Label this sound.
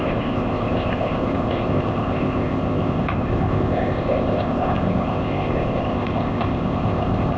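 outboard motor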